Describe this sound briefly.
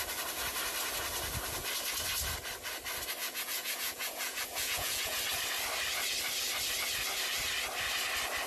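High-velocity dog dryer running: a steady rush of air through the hose and nozzle over a steady motor hum, blasting water out of a Great Pyrenees' thick coat.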